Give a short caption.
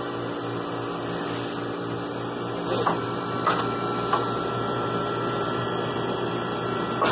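Follett 50CI ice machine restarting after a reset: a few clicks.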